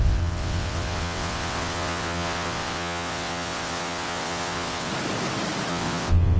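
Steady heavy rain, an even hiss. About six seconds in, the sound turns muffled, the high hiss falling away, and a low rumble comes in.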